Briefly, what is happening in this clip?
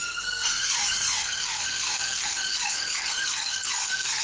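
London ambulance siren passing close by.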